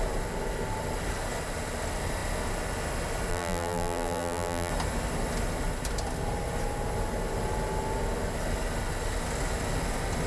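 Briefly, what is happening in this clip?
Steady low rumble of a car's engine and tyres heard inside the cabin while it drives along a rough, muddy dirt track, with faint rattles now and then.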